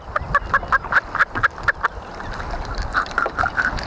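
A man laughing in a quick run of short, repeated bursts, over a low rumble of wind and water on the microphone.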